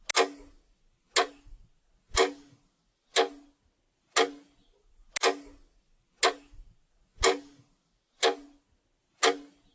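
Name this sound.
countdown timer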